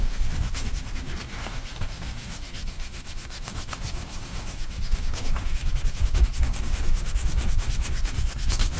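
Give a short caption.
Pencil writing on a paper pad: continuous scratchy strokes.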